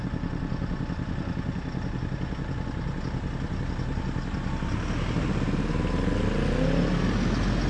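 Engine of a Toyota-based Vantech Cordeleaves camper van pulling away and driving past close by. The engine note rises as it speeds up, and it grows steadily louder, loudest near the end.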